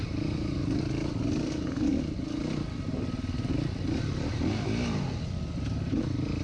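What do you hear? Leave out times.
Off-road dirt bike engine running under load on a rough trail, its pitch rising and falling as the throttle is worked, with rattle from the bike over the bumps.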